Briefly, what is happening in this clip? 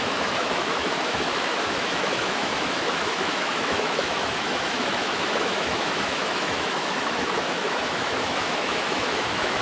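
Small woodland waterfall splashing steadily into a shallow stream pool.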